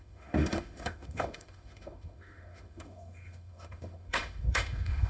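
Irregular knocks and clatter of wooden boards being handled during roof building: a few light knocks about half a second in and two louder knocks near the end.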